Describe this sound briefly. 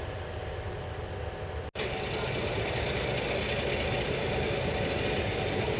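Passenger train running slowly, heard from inside a coach: a steady rolling rumble.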